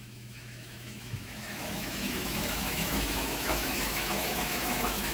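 Bathtub filling from the tap: a steady rush of running water that grows louder about one and a half seconds in, then holds.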